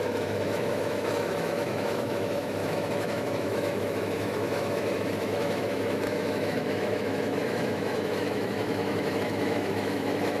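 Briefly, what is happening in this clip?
Homemade plastic shredder running steadily with a constant mechanical drone while plastic bottles and bags are fed into it.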